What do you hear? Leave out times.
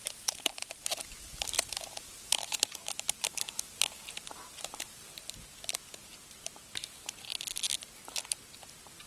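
A German Shepherd gnawing and chewing on a large bone, her teeth scraping and cracking on it in a run of irregular crunches and clicks.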